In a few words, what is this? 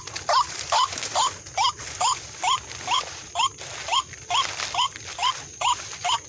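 bird call lure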